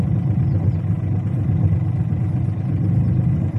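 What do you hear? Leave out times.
Small fishing boat's engine idling, a steady low hum.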